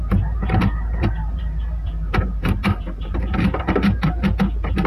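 Brother DCP-T700W inkjet printer's mechanism working: a small motor running with an irregular run of clicks and knocks from its gears and carriage, coming thicker and faster over the second half.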